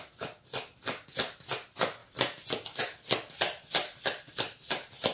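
Deck of tarot cards being shuffled by hand, the cards riffling in short, even strokes about three times a second and stopping near the end.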